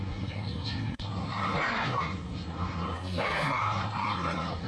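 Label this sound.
poultry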